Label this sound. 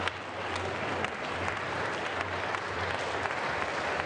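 crowd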